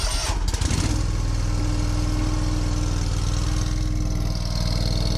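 Hustler Fastrak SD zero-turn mower's Kawasaki engine started with the key: the starter cranks it and it catches about half a second in, then runs steadily at an even speed to warm the oil before it is drained.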